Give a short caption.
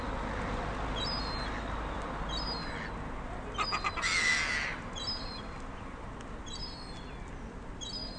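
Gulls calling.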